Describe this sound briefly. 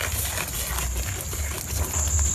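Goats tearing and chewing fresh awar-awar (Ficus septica) leaves close to the microphone: irregular rustling and crunching, with a few sharp snaps.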